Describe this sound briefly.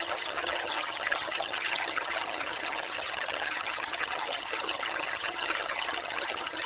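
Mountain stream trickling and splashing steadily over rocks.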